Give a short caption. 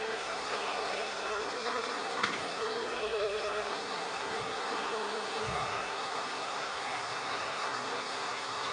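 Backpack vacuum cleaner running steadily on carpet, a constant motor whine over its airflow. A few light knocks are heard here and there.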